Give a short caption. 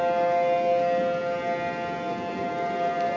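Steady rain and rolling thunder in a thunderstorm.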